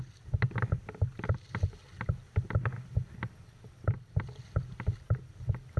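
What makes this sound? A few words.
kayak hull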